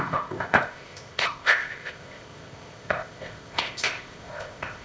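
A metal can of coconut cream clinking and knocking against a blender jar as it is emptied. Sharp taps come in uneven clusters, busiest in the first second.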